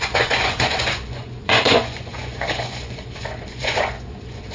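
Paper mailing envelope being slit and pulled open by hand: crinkling and tearing in several irregular bursts, the loudest about two seconds in.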